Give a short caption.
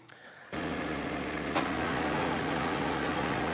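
John Deere 1025R compact tractor's three-cylinder diesel running at low revs, driving its rear-mounted 300 mm post-hole auger as it bores into the soil.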